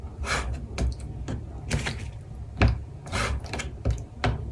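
Kitchen knife cutting raw chicken liver into small pieces on a wooden cutting board: a series of soft, uneven knocks of the blade on the board, about two a second.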